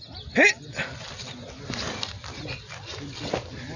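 A single short, sharp cry rising steeply in pitch about half a second in, by far the loudest sound, over faint outdoor noise and low voices.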